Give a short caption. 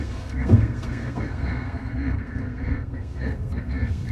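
Gondola cabin riding along the haul rope, heard from inside.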